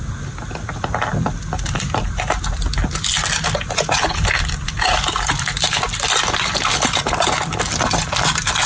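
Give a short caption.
Thin printed foil wrappers on chocolate surprise eggs being crinkled and torn off by hand: a dense, irregular crackling of many small clicks.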